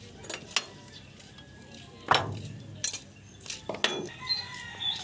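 Steel wrench clinking and knocking against metal engine parts: several separate sharp clinks, the loudest about two seconds in.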